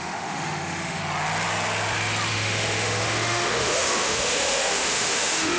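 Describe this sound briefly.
Monster truck engine revving hard, very loud.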